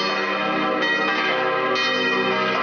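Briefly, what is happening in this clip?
A peal of several church bells swinging and ringing together, their strokes following one another at a steady pace and their tones overlapping without a break.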